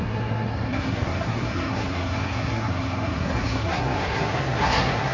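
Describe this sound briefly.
Heavy machinery running steadily: a wheel loader's diesel engine and the conveyors and hoppers of a plant screening oiled beach sand.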